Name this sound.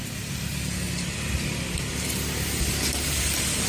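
scooter engine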